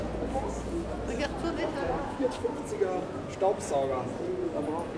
Maastricht, Pays-Bas - Commercial street
People walking quietly in the very commercial street of Maastricht.